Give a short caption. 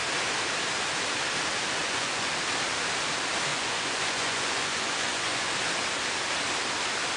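Moramo Waterfall's tiered cascades: a loud, steady rush of water pouring over broad stepped rock ledges.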